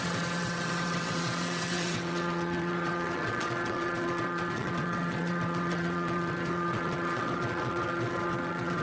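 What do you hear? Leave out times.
Hydraulic power unit of a scrap-metal baling press running with a steady, loud hum and whine as the hydraulic cylinders lift the press's heavy lid open.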